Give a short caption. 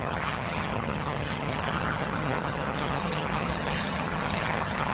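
De Havilland Canada DHC-1 Chipmunk's Gipsy Major four-cylinder engine and propeller running at takeoff power.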